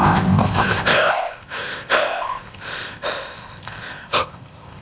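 A person's breathy gasps close to the microphone, with two short gliding vocal sounds in the first half. Fainter breaths and a single click follow.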